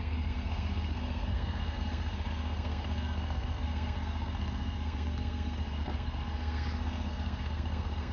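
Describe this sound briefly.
Norwood HD38 portable sawmill's engine idling steadily.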